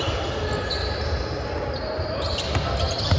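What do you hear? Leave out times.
Basketball game in a large gym: the ball bouncing on the hardwood court amid the echoing chatter of players and spectators, with a few short sneaker squeaks.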